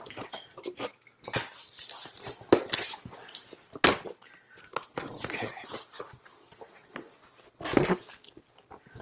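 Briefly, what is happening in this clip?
A cardboard shipping box being opened with a key: packing tape cut and ripped, and cardboard flaps scraping and rustling in irregular bursts, with a couple of sharp knocks.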